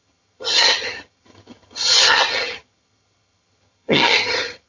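A man's heavy breathing from the exertion of push-ups: three forceful exhalations, each under a second, about one and a half to two seconds apart, the last with a low grunt at its start.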